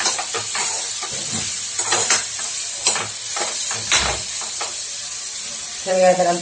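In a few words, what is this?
stirring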